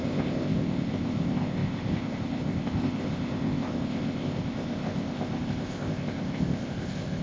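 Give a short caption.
KiwiRail diesel freight locomotives passing under power.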